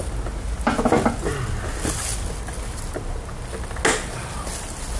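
Handling of engine-bay wiring and connectors: a short clatter of clicks about half a second in, then one sharp click near the end, over a low steady hum.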